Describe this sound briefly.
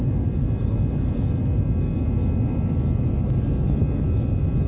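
Airbus A320's twin jet engines at takeoff power heard from inside the cabin during the takeoff roll: a loud, steady rumble with several thin, steady whining tones over it.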